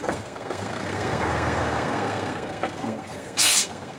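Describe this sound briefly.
Vintage AEC lorry's engine running as it moves off slowly.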